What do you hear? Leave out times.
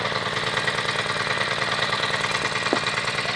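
Petrol engine of a soil compactor running steadily.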